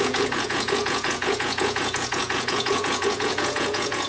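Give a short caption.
DeLonghi Dedica EC685 espresso machine's vibratory pump buzzing steadily as it drives descaling solution out through the steam/hot-water wand.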